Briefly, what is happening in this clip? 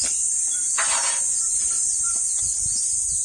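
A steady, high-pitched chorus of insects, crickets or cicadas, with a few faint short chirps and light clicks.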